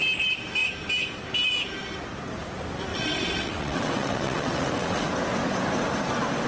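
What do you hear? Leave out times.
Busy street traffic with motor vehicles running past and a steady din of voices.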